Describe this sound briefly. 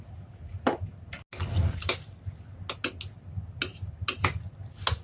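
Metal chopsticks clicking against a ceramic bowl as instant noodles are tossed and mixed with their seasoning.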